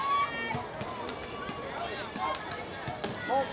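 High-pitched girls' voices calling out and cheering, with several sharp knocks scattered through, the loudest a little before the end.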